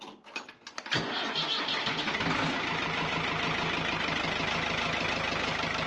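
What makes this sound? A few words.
tractor engine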